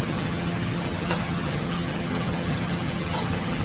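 A steady low machine hum, like a motor running, with a couple of faint light knocks about a second in and near the end.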